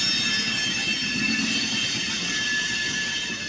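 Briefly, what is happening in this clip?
A departing express train's wheels squealing and grinding loudly against the rails in several high-pitched tones over a low rolling rumble, as WAP-7-hauled LHB coaches move slowly past.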